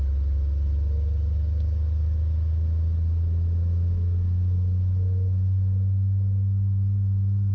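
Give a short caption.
Cabin drone of a 1951 Hudson Hornet under way, its flathead straight-six running at steady cruising speed: a loud, even low hum.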